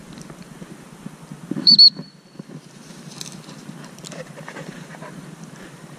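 A dog-training whistle blown in two short, loud, high toots about one and a half seconds in, calling the retriever in to the handler.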